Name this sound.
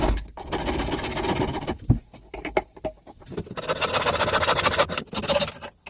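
saw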